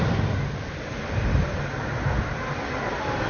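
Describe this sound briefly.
Wooden roller coaster train rumbling along its timber track, rising and falling in several swells, with gusty wind buffeting the microphone.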